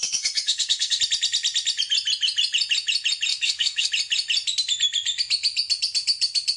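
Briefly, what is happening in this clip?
Rosy-faced lovebird (blue colour mutation) giving its 'ngekek' long chatter.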